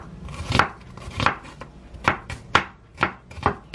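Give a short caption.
Chef's knife slicing an onion thinly on a wooden cutting board.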